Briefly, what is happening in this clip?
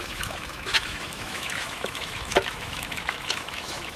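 Chicken drumsticks deep-frying in hot oil in a large iron kadai, a dense sizzle.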